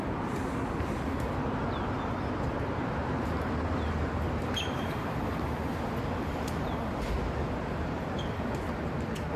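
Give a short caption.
Tennis rally on an outdoor hard court.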